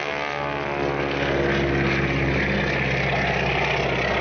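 Propeller-driven Grumman Ag-Cat biplane's piston engine and propeller droning steadily in an aerobatic pass, getting louder about one and a half seconds in.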